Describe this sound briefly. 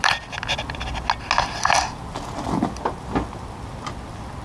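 Sharp metallic clicks and clinks as the front brake caliper of a Honda CBR600 F4 is handled and fitted over the brake disc.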